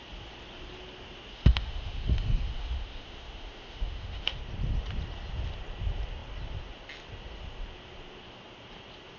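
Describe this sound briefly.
Outdoor background noise with a faint steady high-pitched hum throughout.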